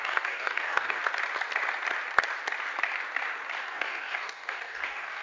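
Audience applauding, a steady mass of claps that holds throughout.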